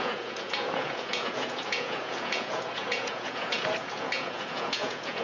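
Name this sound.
metal shaper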